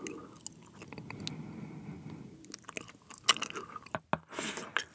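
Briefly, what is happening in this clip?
Close-miked chewing of a Trolli Planet Gummi, a soft, springy gummy candy with a runny jam filling.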